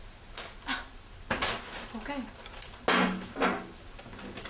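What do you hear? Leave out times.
A few scattered knocks and clatters of household objects being handled, like kitchen clatter.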